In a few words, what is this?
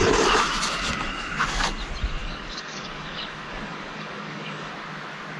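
handling noise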